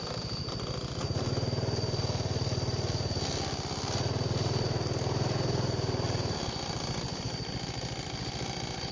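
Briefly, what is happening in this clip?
Small motorcycle engine running as it rides along a road.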